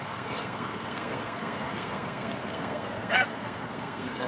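Steady outdoor background noise with one short, high squeak about three seconds in, from a long-tailed macaque.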